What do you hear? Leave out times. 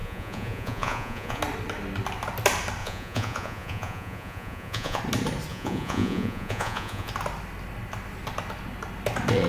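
Computer keyboard being typed on: irregular runs of key clicks as code is entered, over a steady low hum.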